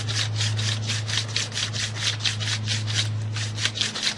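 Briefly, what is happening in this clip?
Hand-drill spindle spun between the palms in a notch of a fireboard, making rapid, even rubbing strokes to grind out an ember for a friction fire.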